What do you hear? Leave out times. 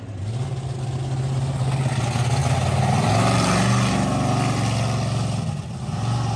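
Monster truck engine revving hard while the truck spins donuts, the revs climbing and dropping several times.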